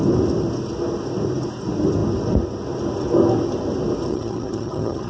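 Thunder rumbling: a low roll that begins suddenly just after the start and swells and fades in waves. A brief sharp knock comes a little before the middle.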